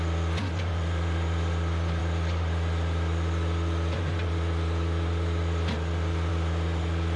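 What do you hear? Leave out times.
John Deere 1025R compact tractor's three-cylinder diesel engine running at low revs.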